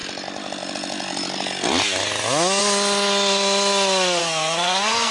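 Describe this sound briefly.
Husqvarna 560XP two-stroke chainsaw cutting into a standing tree trunk at full throttle in three long spells, its pitch sagging and recovering as the chain bites into the wood. It drops much quieter between the cuts.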